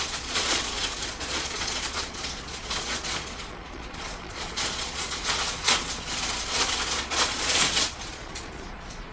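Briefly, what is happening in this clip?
Plastic packaging crinkling and rustling in irregular bursts as it is handled and unwrapped.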